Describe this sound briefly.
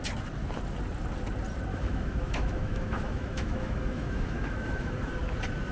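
City street traffic: the steady rumble of cars running past.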